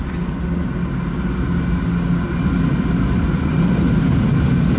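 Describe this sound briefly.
Electric suburban train approaching through the tunnel into an underground station: a low rumble that grows steadily louder as it nears.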